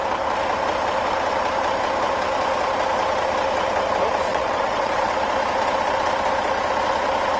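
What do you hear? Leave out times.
A warm truck diesel engine idling steadily, heard up close.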